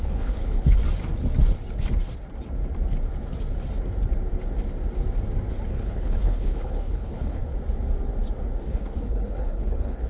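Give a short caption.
2021 Jeep Grand Cherokee Trailhawk on all-terrain tyres driving a dirt trail, heard from inside the cabin: a steady low rumble of engine and tyres.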